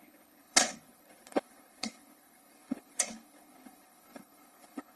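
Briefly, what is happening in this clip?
Whole green plums dropped one at a time into glass tumblers, each landing with a sharp clink on the glass.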